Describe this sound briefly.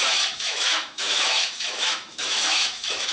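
Hand abrading of wood.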